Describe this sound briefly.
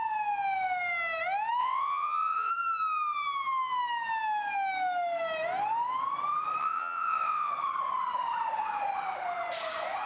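Fire service emergency sirens approaching through traffic.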